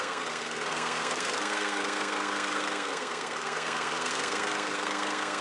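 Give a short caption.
Single-cylinder Briggs & Stratton Quantum 5.25 hp engine on a push mower running.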